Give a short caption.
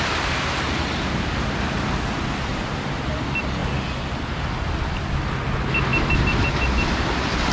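Small surf washing onto a shallow sandy beach, a steady rush with wind noise underneath.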